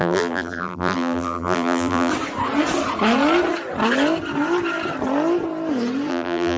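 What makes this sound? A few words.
sports car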